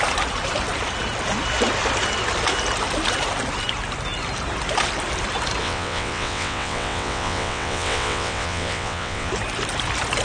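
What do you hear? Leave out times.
Shallow water lapping and trickling over rocks.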